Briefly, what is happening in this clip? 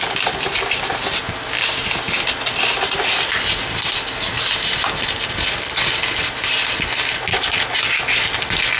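Thick coloured drawing paper rustling and crinkling under the fingers as a folded origami pig is creased and shaped by hand, with scattered small clicks of the paper.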